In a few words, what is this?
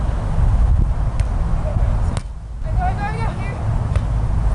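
volleyball hit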